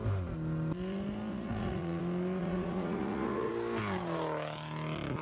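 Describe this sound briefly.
BMW F30 330i's B48 turbocharged four-cylinder through an RES valved aftermarket exhaust, accelerating hard: the revs climb again and again, each climb cut off by a sharp drop in pitch at a gear change or lift-off.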